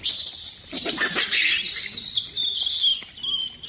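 A sudden burst of loud, high-pitched screaming from a crowd of rhesus macaques, several voices overlapping, starting about a quarter second in and dying away just before the end.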